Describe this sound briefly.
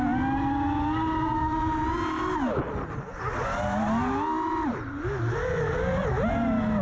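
Impulse RC Alien 6S FPV quadcopter's brushless motors whining, the pitch rising and falling constantly with the throttle.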